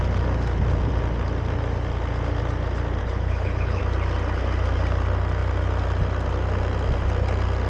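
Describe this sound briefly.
Riding on a Honda Beat scooter: the scooter's engine runs under a steady low rush of wind on the camera's microphone.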